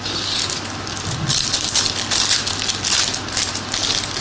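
Foil trading-card pack wrapper crinkling as hands peel it open, a run of sharp, crackly rustles starting about one and a half seconds in.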